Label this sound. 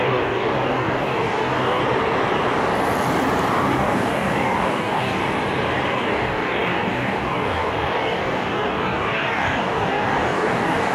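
jet engine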